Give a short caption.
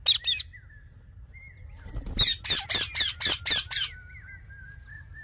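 Indian ringneck parakeets calling: several bursts of rapid, harsh screeches, with pitched repeated chirps and a long thin whistled note between the bursts.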